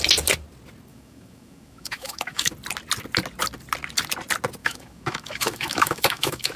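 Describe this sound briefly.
Slime being squeezed and poked, giving rapid sharp clicks and popping crackles in irregular bursts.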